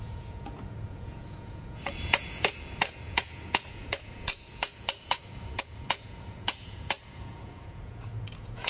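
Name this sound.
hammer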